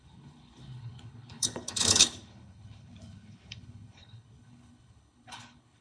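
Workbench handling noise as the amplifier board, its freshly soldered USB lead and the tools are moved: one loud, brief rustle about one and a half seconds in, a softer one near the end, and scattered light clicks and taps over a faint low hum.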